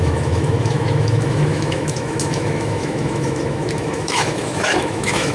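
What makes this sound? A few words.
stirring food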